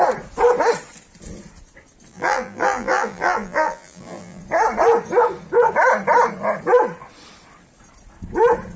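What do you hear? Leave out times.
Kangal shepherd dogs alarm-barking at something they have spotted. The barks come in rapid bursts of several barks each.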